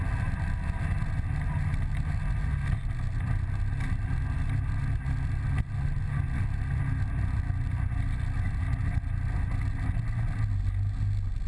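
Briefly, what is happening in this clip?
ATV engine running steadily while riding along a trail, a continuous low drone with small rises and dips in pitch.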